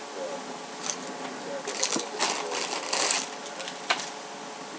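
Fabric rustling as a T-shirt is handled and folded up, in several short bursts that are busiest in the middle, over a faint steady background hum.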